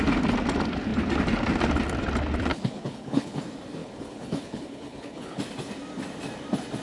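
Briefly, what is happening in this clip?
Train running on rails.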